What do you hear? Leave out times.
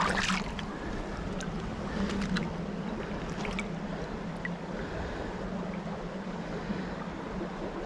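Shallow river water trickling and sloshing around a landing net held in the current.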